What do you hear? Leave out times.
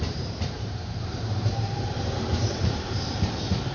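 E231-series electric commuter train pulling out and gathering speed, its wheel-on-rail noise building steadily. Wheels click over the rail joints.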